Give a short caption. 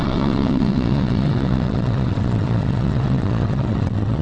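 Helicopter in flight heard from inside the cabin.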